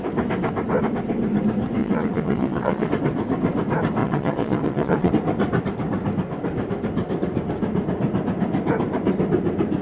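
Steam locomotive hauling a train of coaches, its exhaust chuffing in a quick, even rhythm.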